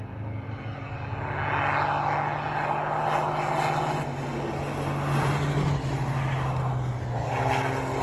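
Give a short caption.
A pack of race trucks' turbocharged diesel engines running hard past the track. Their drone swells and fades and shifts in pitch as the trucks come by, with two lulls before the next trucks arrive.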